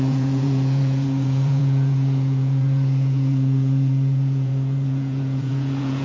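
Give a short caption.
Zero-turn riding mower running steadily while mowing thick grass.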